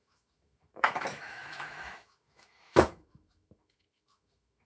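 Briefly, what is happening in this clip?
Brass clock movement being handled and worked with a tool during disassembly.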